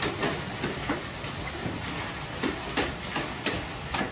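Heavy hail and rain coming down in strong wind: a steady rushing noise with irregular sharp knocks, a few a second, of hailstones striking hard surfaces close by.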